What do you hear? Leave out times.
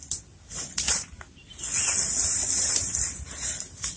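Dry bamboo leaves and straw crackling and rustling as a hand works through the litter pile. A few short crackles come first.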